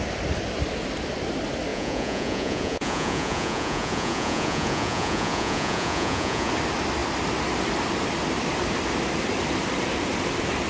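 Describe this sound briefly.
Shallow river water rushing over stones and gravel riffles: a steady, even rush, changing abruptly a few times where the shots are cut.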